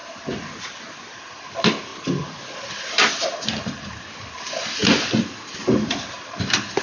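A scattered series of light knocks and soft thumps, the loudest about five seconds in, from someone moving about a small room around a wooden door frame.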